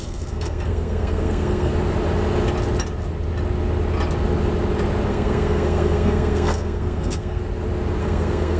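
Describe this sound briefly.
Heavy truck engine idling steadily, with scattered sharp metallic clinks and clicks of tow chain and hooks being handled against the steel frame and crossbar.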